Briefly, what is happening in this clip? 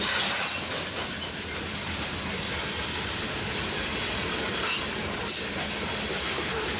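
Covered hopper cars of a grain train rolling steadily past close by: a continuous rumble and clatter of steel wheels on the rails.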